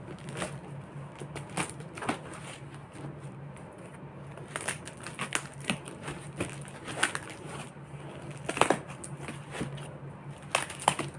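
Scissors snipping through a white foam packing sheet in short, irregular cuts, with the foam crinkling as it is handled; the sharpest snips come about eight and a half seconds in and again near the end.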